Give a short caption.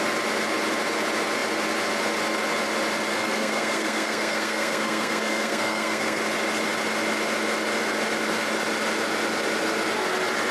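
Canister vacuum cleaner running steadily.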